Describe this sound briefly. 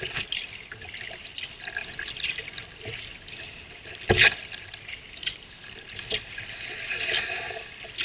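Sea kayak being paddled: paddle blades dipping and water dripping and trickling at a steady stroke rhythm.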